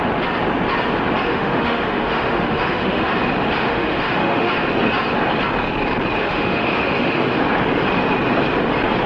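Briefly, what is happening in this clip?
Machine-shop machinery running steadily.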